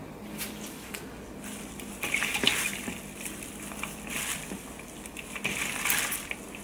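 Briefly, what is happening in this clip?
A gloved hand mixing seasoned garlic chives and sliced onion in a glass bowl. The chives crackle and rustle.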